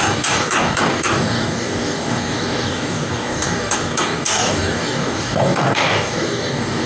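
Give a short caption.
A metal tool tapping on metal at an embroidery machine's back shaft and bearing.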